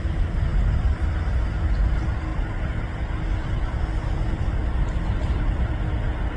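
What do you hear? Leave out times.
Steady low outdoor rumble with a faint hiss and no distinct events.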